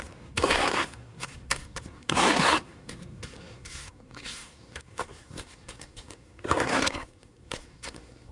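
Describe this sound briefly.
A steel trowel scraping lime mortar off a mortar board and packing it into the joints between stones: about six loud gritty scrapes, with many short clicks and taps of the trowel against stone between them.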